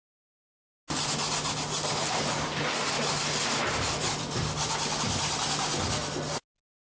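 Quick scratching, rubbing strokes of a drawing tool worked across paper, with a faint steady low hum beneath. It cuts in sharply about a second in and stops abruptly near the end.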